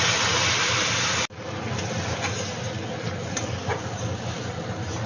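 Onion paste dropped into hot oil in a kadai, sizzling loudly for about a second and a half. After an abrupt break it sizzles more quietly while a steel spatula stirs it, with a few clicks of the spatula against the pan.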